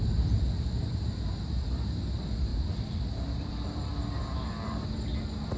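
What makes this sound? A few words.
thunder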